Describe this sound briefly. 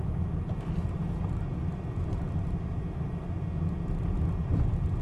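Road noise inside a moving car: a steady low rumble of engine and tyres on the road.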